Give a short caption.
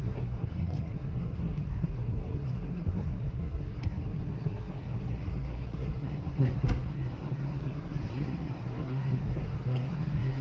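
Steady low hum of a car's engine and tyres on a wet road, heard from inside the cabin in heavy rain.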